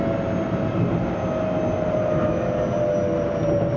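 Keio Series 8000 train's GTO-thyristor VVVF inverter whine heard inside the passenger car over the rumble of wheels on rail. Its tones slide slowly and steadily down in pitch, as they do when the train is slowing under braking.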